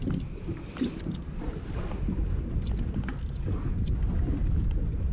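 Low rumble of a fishing boat on the water, with wind on the microphone and scattered light knocks.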